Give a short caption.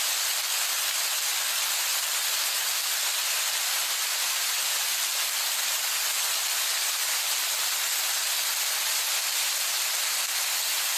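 Heavy rain pouring onto a wet rock: a dense, steady hiss of splashing water that does not let up.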